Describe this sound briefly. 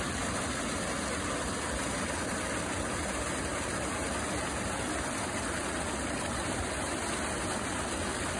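Rainfed creek water rushing and splashing down small rocky cascades in a steady torrent, the creek running high after a night's rain.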